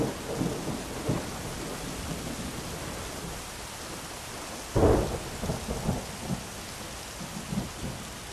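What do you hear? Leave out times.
Heavy rain pouring steadily, broken by thunder.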